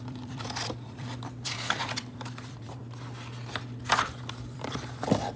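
Pages of a picture book being turned by hand: soft paper rustles and a few light taps, the clearest about three and a half seconds in and again near the end.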